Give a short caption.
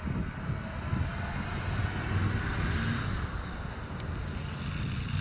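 The V8 engine of a 1957 Chevrolet Nomad running with a steady low drone as the car drives past.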